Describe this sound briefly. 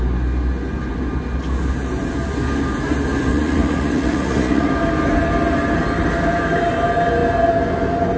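Sóller's vintage electric tram and its wooden cars passing close by on street rails, the wheels rumbling on the track.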